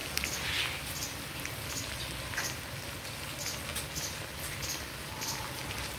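Minced field rat, red curry paste and sliced chillies frying in a wok: a faint steady sizzle with scattered small crackles and pops.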